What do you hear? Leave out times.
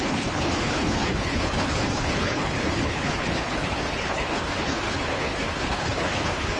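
Steady rushing noise of wind buffeting the microphone, mixed with the low rumble of a freight train of boxcars and trailers rolling past.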